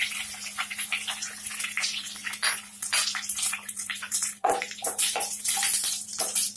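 Whole spices (bay leaves, dried red chillies, cumin seeds, cinnamon, cardamom and cloves) sizzling and crackling in hot mustard oil, the tempering for a Bengali chicken curry. Irregular popping runs over a steady hiss and grows busier in the second half, as a wooden spatula stirs the spices in the pan.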